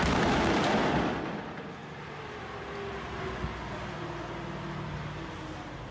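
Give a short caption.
Stunt pyrotechnic explosions set off in a street.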